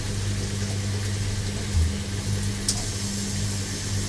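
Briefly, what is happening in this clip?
Washing machine running with a steady low motor hum and even whooshing noise.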